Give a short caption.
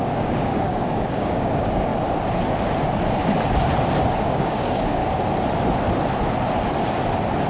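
Steady rush of class IV whitewater rapids on a mountain creek.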